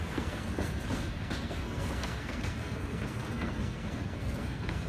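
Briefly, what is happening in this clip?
Freight cars rolling past at a grade crossing.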